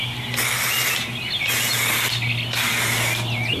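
Marking paint sprayed from an aerosol can in short hissing bursts, about four in a row with brief gaps between.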